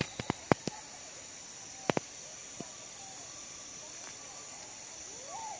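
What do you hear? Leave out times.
Steady high-pitched drone of an insect chorus.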